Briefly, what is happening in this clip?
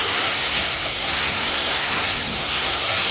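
High-pressure water jet blasting barnacles off a steel ship hull: a loud, steady hiss of the spray with the drone of a running machine underneath.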